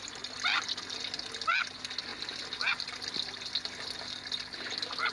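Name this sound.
duck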